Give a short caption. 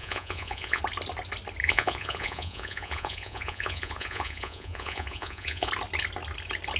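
Small indoor tabletop water fountain, its little waterfall trickling and splashing steadily into the basin, with fine drips throughout.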